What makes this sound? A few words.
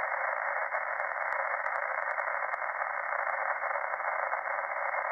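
static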